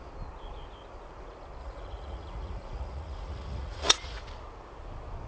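A golf driver strikes a ball off the tee with one sharp crack about three-quarters of the way through, under a steady low rumble.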